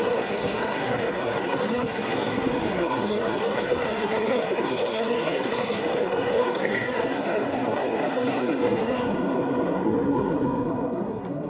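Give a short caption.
Freight train of enclosed autorack cars rolling past on steel wheels.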